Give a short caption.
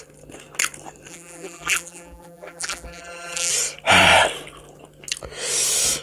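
Close-miked eating.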